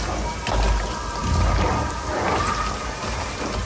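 Onions frying in mustard oil in a kadhai, a steady crackling sizzle, with a couple of sharp clicks as raw marinated chicken is mixed by a gloved hand.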